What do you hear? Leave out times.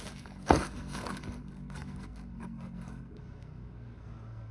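Cardboard box and boxed cosmetics being handled while unpacking: packaging crinkling and rustling.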